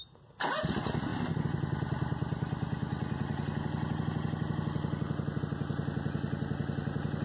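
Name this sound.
lawn mower engine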